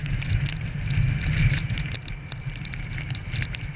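Honda CB650F inline-four motorcycle cruising on a wet highway on its stock exhaust, its engine largely buried under steady wind rumble on the camera microphone, with many small clicks of rain striking the camera.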